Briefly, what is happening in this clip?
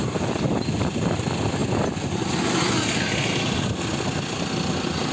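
Steady engine drone and rushing wind and road noise of a road vehicle, heard from on board while it drives along.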